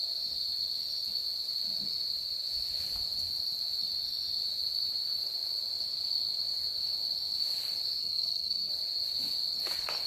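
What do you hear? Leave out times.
Crickets trilling in a steady, high, unbroken chorus.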